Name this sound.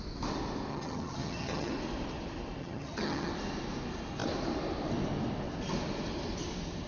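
room ambience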